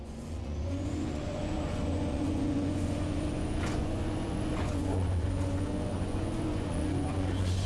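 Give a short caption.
Gillig transit bus running along the road, heard from inside near the driver's seat.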